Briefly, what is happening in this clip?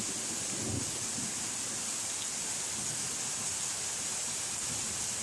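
Steady rain falling.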